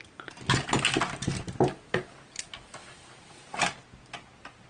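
Silver-plated copper wire being handled and measured out: a flurry of small clicks and rustles about a second in, then a few scattered ticks.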